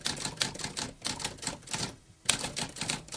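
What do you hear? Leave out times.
Manual typewriter keys clacking in a quick run of keystrokes.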